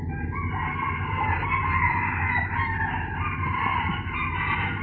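Chickens clucking and calling continuously in the background, over a steady low hum.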